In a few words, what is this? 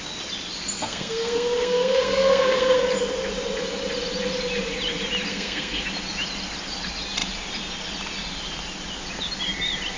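steam whistle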